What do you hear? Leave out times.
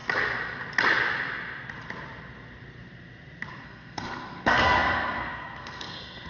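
Racquetball backhand shots: a string of sharp pops as the hollow rubber ball is struck by the racquet and rebounds off the front wall and floor, each ringing on in the court's echo.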